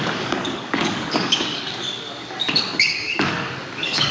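Basketball bouncing on a gym floor during play: irregular sharp knocks, with short high-pitched sneaker squeaks about one and a half seconds and three seconds in.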